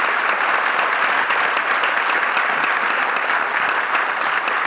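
Auditorium audience applauding steadily, a dense sustained clapping for an award recipient as her name is announced.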